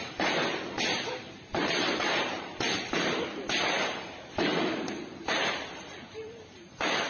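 Long whips cracked by several people in turn: about a dozen sharp cracks at irregular intervals, each with a short echoing tail, used in place of firecracker bangs.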